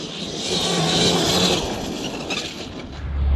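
Radio-controlled off-road car running at a distance on grass, a light hiss of motor and tyres. About two and a half seconds in, a steady low rumble sets in.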